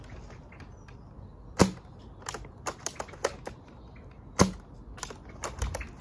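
Bolt-action BB rifle firing two shots about three seconds apart, each a sharp snap, with lighter clicks in between and after.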